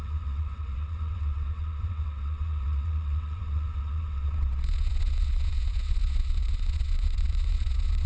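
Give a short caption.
Dacia Logan Cup race car's engine running while the car sits still, heard from inside the caged cabin as a deep, unsteady drone.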